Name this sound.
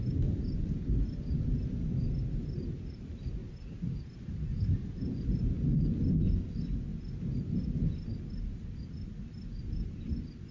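thunder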